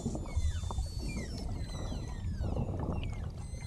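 Beluga whales whistling underwater: many short, overlapping whistles, most of them falling in pitch, over a steady low rumble.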